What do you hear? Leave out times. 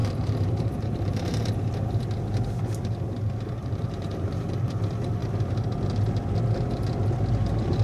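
Car interior noise while driving: the engine and tyres make a steady low hum, with a few sharp clicks and knocks from the road along the way.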